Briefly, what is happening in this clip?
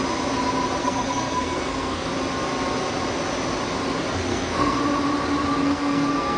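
Amera Seiki TC-2L CNC lathe running a program, its spindle turning and tool axes feeding.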